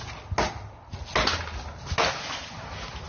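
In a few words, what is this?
machete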